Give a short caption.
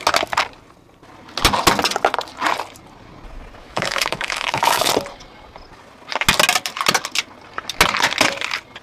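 A car tyre rolling over and crushing one object after another, including gel beads, a plastic toy train and a jelly-filled stick. About a dozen short bursts of cracking and crunching with sharp snaps, separated by brief quiet gaps.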